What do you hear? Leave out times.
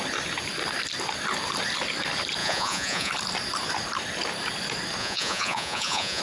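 Close-up mouth sounds of a man eating spicy papaya salad with noodles by hand.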